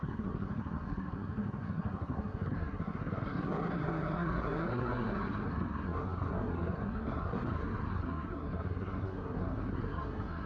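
Motorcycle engine running as the bike moves off and rides along a gravel dirt track. It revs up louder about three seconds in, rising and falling in pitch, then settles to a steady run.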